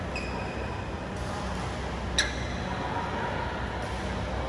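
Steady low hum of a large indoor sports hall, with one sharp click about halfway through.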